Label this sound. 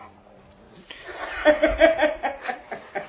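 dog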